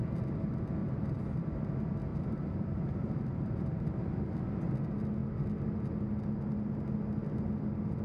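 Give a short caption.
Steady cabin noise of a Boeing 777-200 on approach for landing with its flaps extended: a loud, even rush of engine and airflow noise with faint steady hums.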